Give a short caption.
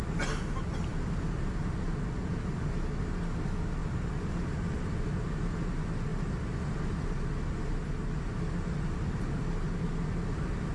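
Steady cabin roar inside a Boeing 787-9 airliner in flight: engine and airflow noise, an even low rumble that holds at one level throughout.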